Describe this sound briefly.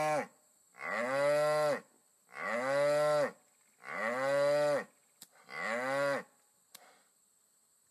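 Cattle mooing: one faint moo.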